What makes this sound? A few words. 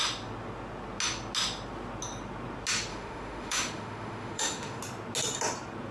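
cutlery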